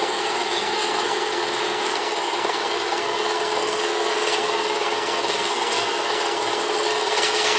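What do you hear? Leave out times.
Small-gauge home-movie film projector running.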